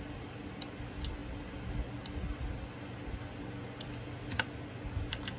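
Mechanical keyboard keys clacking: a few scattered single keystrokes, then a quick run of presses near the end.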